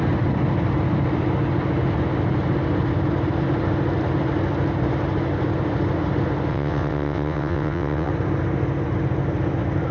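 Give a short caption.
Diesel locomotive idling at a standstill, a steady low engine hum that does not change.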